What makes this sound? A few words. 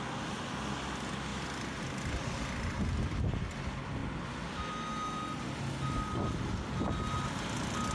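reverse alarm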